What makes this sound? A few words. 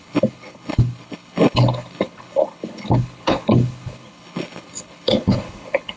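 measuring rule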